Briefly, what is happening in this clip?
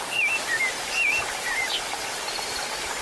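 Shallow river stream trickling over rocks, a steady rushing wash, with scattered short high chirps.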